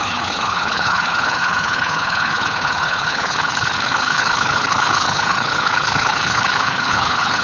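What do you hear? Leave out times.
A 5 hp Briggs & Stratton single-cylinder engine, converted to a recompression engine running on compressed air, running steadily with fast exhaust puffs and a loud hiss. Its speed rises and falls slightly.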